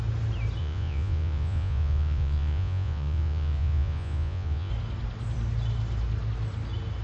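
Honeybees buzzing around an open hive, a steady low hum, with a bird chirping a few times, short falling chirps in the first second and more near the end.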